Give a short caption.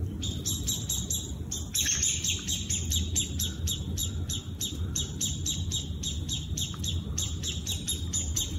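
Common blackbird nestlings begging in the nest.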